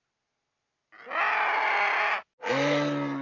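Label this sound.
vulture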